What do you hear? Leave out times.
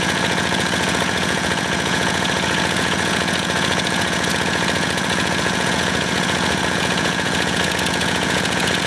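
A 185-type single-cylinder diesel engine running steadily under load as it drives a water pump, with muddy water gushing out of the outlet hose and splashing onto the ground.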